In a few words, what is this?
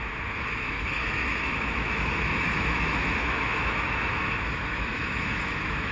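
plastic bag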